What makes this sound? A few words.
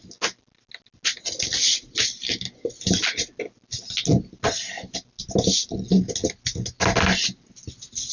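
paper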